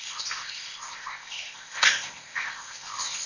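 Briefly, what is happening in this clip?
Turkey pieces frying and sizzling in a large iron kadai, stirred with a long metal skimmer ladle that scrapes and clicks against the pan.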